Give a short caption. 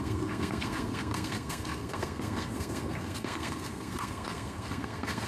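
Tennis balls being struck with a racket and bouncing on a clay court.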